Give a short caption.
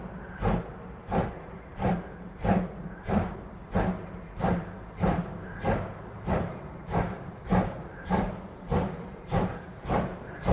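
Double-headed steam locomotives 41 1144 and 95 1027 working hard with a heavy gravel train. Their exhaust beats are loud and evenly spaced, slowly picking up pace and growing louder as the engines draw nearer.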